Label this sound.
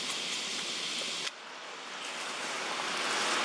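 ambient noise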